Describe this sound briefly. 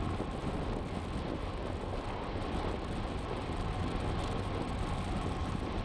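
Steady, loud rush of wind on the microphone with rolling noise from a cross bike being ridden along a road, unbroken throughout.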